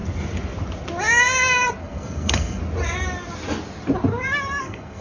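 Domestic cat meowing three times. The first meow, about a second in, is the loudest and longest, with two shorter ones after it. There is a short click between them.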